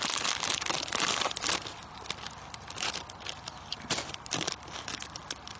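Packaging crinkling and crackling, thick for about the first two seconds and then dropping to scattered crackles.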